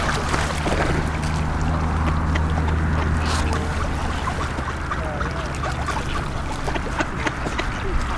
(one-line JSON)
{"title": "Lodmoor, Weymouth, Dorset, UK - feeding the birds", "date": "2013-01-13 15:14:00", "latitude": "50.63", "longitude": "-2.44", "altitude": "1", "timezone": "Europe/London"}